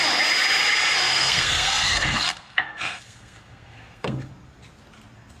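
Cordless drill with a step drill bit boring through an aluminium side-step bracket: a steady whine and cutting noise that stops abruptly about two and a half seconds in. A click and a louder knock follow as the drill and bracket are set down, then a few light ticks.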